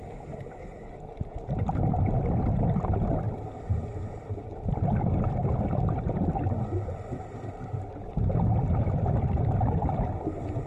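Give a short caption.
Scuba diver's exhaled breath bubbling out of the regulator underwater, recorded by an underwater camera.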